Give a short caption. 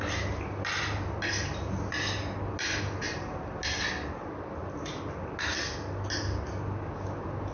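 Spoon and fork clinking and scraping against a plate while scooping up noodles: a dozen or so irregular clicks.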